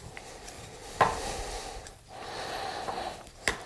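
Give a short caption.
Plastic clicks and handling noise as a mounting clip is pressed at its release indentation and worked off a Cardo Packtalk Bold intercom unit.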